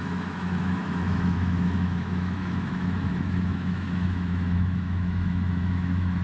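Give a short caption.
Kubota tracked rice combine harvester running steadily while it cuts rice, a loud, deep engine drone with the clatter of the cutting and threshing gear.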